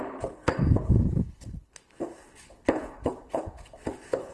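Stone pestle pounding and grinding tinned sardines, garlic and fennel seeds into a paste in a granite mortar: a run of irregular knocks, about a dozen.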